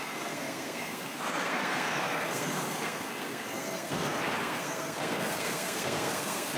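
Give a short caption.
Steady factory-floor din.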